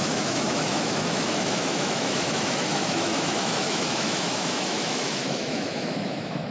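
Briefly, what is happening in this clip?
Ocean surf breaking and washing up a sandy beach.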